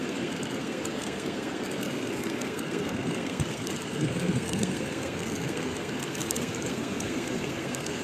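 Steady rumbling noise of a train, with a few faint clicks.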